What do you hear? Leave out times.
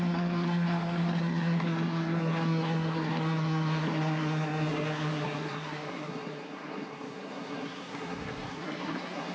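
Bass boat's big outboard motor running at high speed as it passes. It grows louder to a peak mid-way, with its pitch sinking slightly as it goes by.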